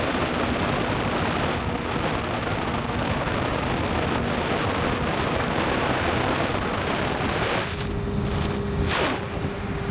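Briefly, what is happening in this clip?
Wind rushing over an action camera's microphone while a Honda CBR600F's inline-four engine runs at riding speed underneath.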